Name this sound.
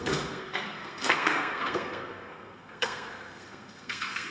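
door latch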